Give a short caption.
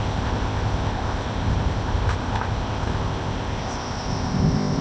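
Steady low rumble of outdoor background noise.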